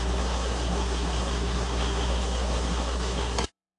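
Steady low electrical hum under a faint even hiss. A faint tick near the end is followed by a short gap of total silence.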